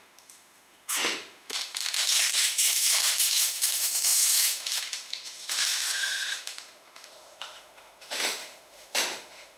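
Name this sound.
snack wrapper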